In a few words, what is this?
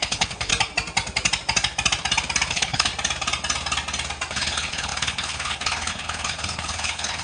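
tractor engine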